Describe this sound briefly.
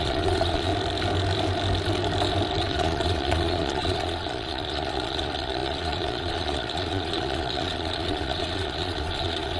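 A steady motor hum at an even pitch, with a low rumble beneath it.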